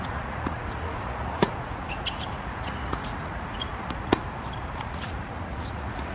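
Tennis rally: two loud, sharp pops of a racket striking the ball about two and a half seconds apart, with fainter pops of the far player's hits and ball bounces between them, over steady background noise.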